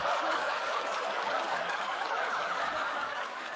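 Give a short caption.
Studio audience laughing steadily as a crowd, in a continuous wash of laughter.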